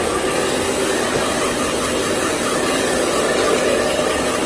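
Handheld hair dryer running steadily, blowing cool air over a puppy's damp coat.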